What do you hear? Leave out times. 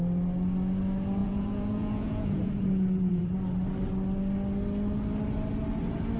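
Renault Clio 3 RS 197's 2.0-litre four-cylinder engine pulling under acceleration, heard from inside the cabin.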